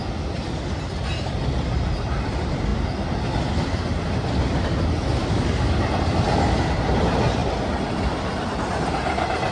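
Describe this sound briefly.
Freight train passing at speed.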